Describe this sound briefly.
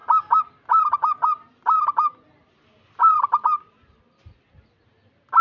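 Zebra dove (perkutut) calling: phrases of rapid staccato cooing notes, some short and some long, separated by brief pauses, with several downward-slurred notes in each phrase.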